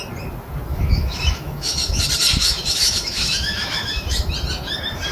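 Crochet hook and yarn rubbing and rasping softly as single-crochet stitches are worked close to the microphone, with short high squeaks scattered through the middle.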